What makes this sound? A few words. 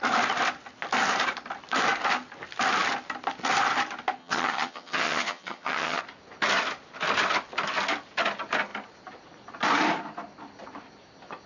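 scraping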